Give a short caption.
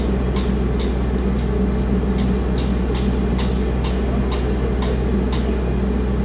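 Steady low machine hum with no change in level.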